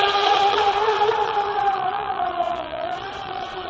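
Feilun FT011 RC speedboat's 4S brushless motor whining at top speed, a steady pitch that dips slightly about three seconds in. The sound fades as the boat runs away into the distance.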